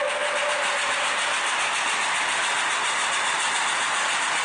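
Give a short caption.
Reading 4-8-4 steam locomotive No. 2102 blowing its steam whistle for a grade crossing over the hiss of steam.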